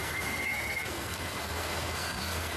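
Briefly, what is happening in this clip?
Steady rain falling on the loft roofs and foliage, with water running off the roof edge.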